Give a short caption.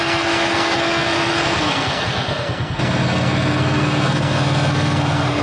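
Heavy vehicle engines running.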